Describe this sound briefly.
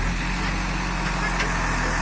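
Diesel engine of a JCB backhoe loader running at a steady speed, with a few faint knocks over the engine sound.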